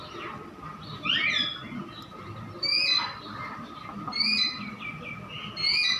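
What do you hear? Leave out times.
A bird calling over and over.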